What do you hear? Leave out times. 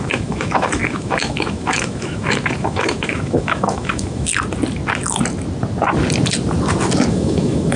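Close-miked biting and chewing of a cream-filled chocolate croquant choux puff: many small, irregular crunchy crackles from the sugary crust over soft chewing.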